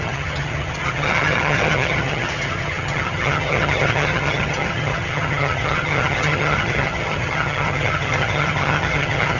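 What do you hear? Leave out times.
Sound-equipped HO-scale model diesel locomotives playing a steady idling diesel engine sound through their small onboard speakers.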